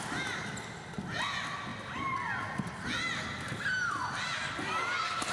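Badminton rally: court shoes squeaking again and again on the court mat as the players lunge and change direction, with thuds of footfalls and the sharp crack of racket strikes on the shuttlecock.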